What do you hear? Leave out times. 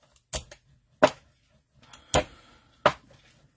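A gel printing plate pressed down by hand onto paper on a tabletop.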